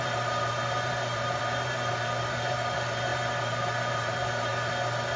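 Vacuum casting machine's pump running with a steady hum and hiss, holding vacuum on the investment flask while molten bronze is poured in.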